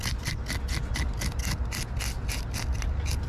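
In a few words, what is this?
fish scaler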